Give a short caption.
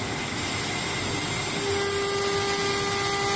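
CNC router spindle cutting a plastic sheet: a steady high machine tone over the hiss of the cut.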